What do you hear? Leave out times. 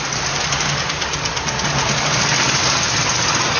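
Several LEGO electric trains, among them the 7750 steam engine with its 12-volt motor, running on grey plastic track: a steady motor whir with a dense rattle of wheels and coaches, swelling and fading as the trains pass close by.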